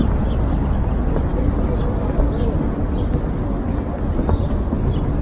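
Small birds chirping in short, high, downward-sliding notes every second or so over a steady low outdoor rumble. A single sharp knock comes near the end.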